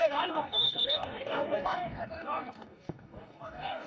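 Kabaddi players and spectators shouting and calling over one another, with a short high whistle blast about a second in. The voices fade toward the end.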